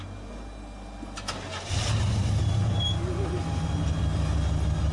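Off-road buggy engine running low under light throttle, then revving up hard about two seconds in as it is driven up a steep rock ledge, with a couple of sharp clicks just before.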